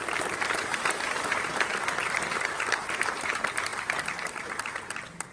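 Audience applauding with dense, sustained clapping that thins out and fades near the end.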